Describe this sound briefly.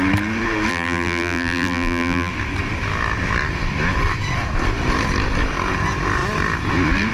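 Motocross dirt bike engine heard onboard at race pace, revving up and falling away over and over as the throttle opens and closes, with a few brief dips where it backs off.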